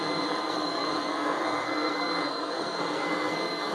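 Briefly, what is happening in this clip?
Craftsman leaf blower running steadily at full power: a dense rush of air with a steady high whine on top, blowing dust out of an open computer case.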